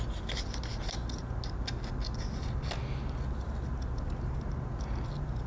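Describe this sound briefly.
Small craft scissors snipping through patterned paper in many short, irregular cuts, fussy cutting around printed flowers.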